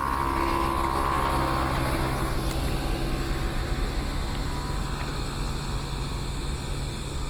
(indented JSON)
{
  "title": "五福橋, 五結鄉利澤村 - Night of farmland",
  "date": "2014-07-28 18:59:00",
  "description": "Night of farmland, Small village, Traffic Sound, Birdsong sound",
  "latitude": "24.66",
  "longitude": "121.82",
  "altitude": "4",
  "timezone": "Asia/Taipei"
}